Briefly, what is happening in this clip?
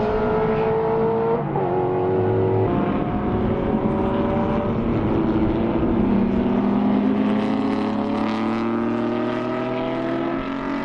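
Racing car engines under hard acceleration, the pitch climbing steadily and repeatedly as they pull through the gears.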